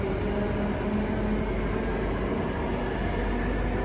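Circle Line MRT train heard from inside the carriage while running underground: a steady rumble of wheels on rail with a faint whine.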